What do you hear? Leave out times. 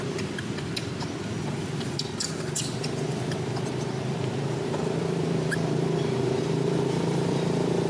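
A vehicle engine running steadily nearby.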